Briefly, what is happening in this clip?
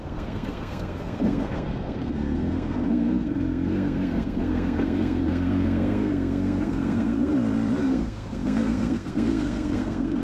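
Dirt bike engine running under throttle on a trail ride, the throttle eased off and back on several times.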